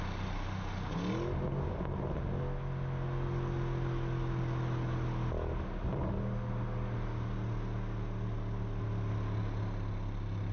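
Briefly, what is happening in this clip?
Audi RS Q8's twin-turbo V8 exhaust, with its large resonator deleted, running steadily at highway speed over road and wind noise.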